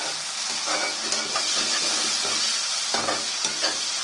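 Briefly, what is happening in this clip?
Tomatoes going into hot ghee with browned onions and ginger-garlic paste.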